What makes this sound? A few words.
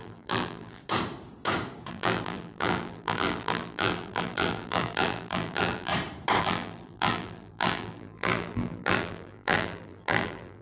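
hammer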